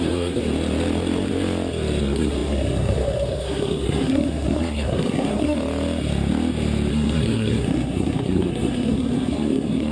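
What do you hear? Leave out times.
Delamont 500cc classic motocross bike's engine racing on a grass track, heard from on board the bike, with the revs repeatedly rising and falling under throttle.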